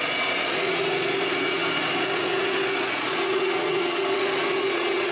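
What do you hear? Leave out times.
Panasonic MC-V5320 upright vacuum cleaner with a 12-amp Lamb Electric motor, running steadily as it is pushed back and forth over carpet. Its whine wavers and shifts slightly with each stroke.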